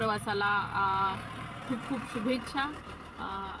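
A woman talking, over a steady low rumble of vehicle noise.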